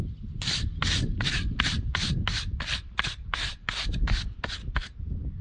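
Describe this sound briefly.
Farrier's hoof rasp filing down a horse's overgrown hoof: a few scattered scrapes.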